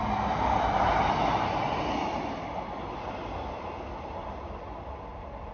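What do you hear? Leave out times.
A single-car Class 153 diesel multiple unit running past.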